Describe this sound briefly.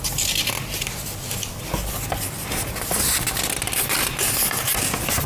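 Paper instruction leaflet rustling as it is handled.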